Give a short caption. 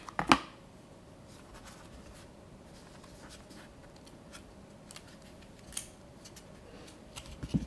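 Cardboard and paper being handled up close. A cigarette-box package is opened and a small paperback photobook is slid out.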